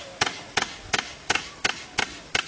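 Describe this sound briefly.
A hammer striking a metal clamp again and again to fix the trip alarm's switch board to a tree trunk.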